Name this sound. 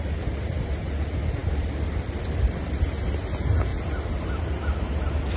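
crow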